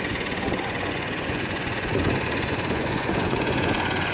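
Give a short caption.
A motor running steadily.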